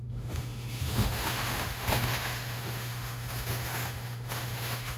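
Bubble wrap and plastic packaging rustling and crinkling as it is handled.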